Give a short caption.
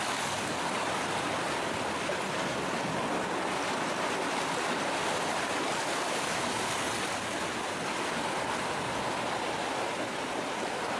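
Steady rushing noise of wind and water at the harbour's edge, with no clear engine tone.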